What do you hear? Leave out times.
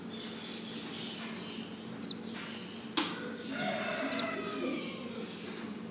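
Baby green-cheeked conures chirping.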